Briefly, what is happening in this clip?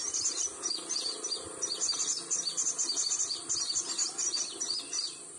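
Sunbird calls played from an MP3 player as a trapping lure: rapid, high chirping and twittering, with a steady high insect drone behind.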